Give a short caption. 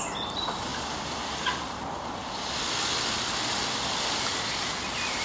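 Farmyard ambience: faint fowl calls and small-bird chirps over a steady outdoor hiss, with a few sharp clicks.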